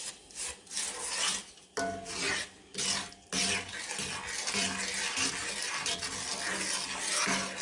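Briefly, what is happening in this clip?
Wooden spoon scraping and stirring a thick butter and brown sugar mixture around a cast iron skillet, a caramel base still grainy with sugar.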